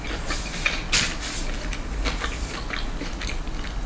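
A person chewing a mouthful of loaded tater tots topped with cheese and ranch: quiet, irregular mouth clicks and smacks, one slightly louder about a second in.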